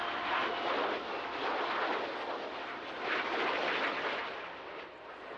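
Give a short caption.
Jet aircraft flying a low pass overhead.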